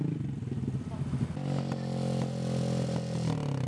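Honda Grom's small single-cylinder engine running: its note falls as the bike slows at the start, then holds steady from a little before halfway and eases off near the end.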